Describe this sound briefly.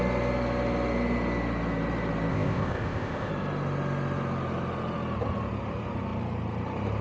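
Touring motorcycle engine running at low speed.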